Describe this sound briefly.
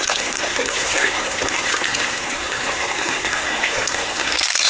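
A shallow stream trickling steadily over rocks, broken several times by brief bursts of rattling and clicking from handling a mussel shell full of loose pearls.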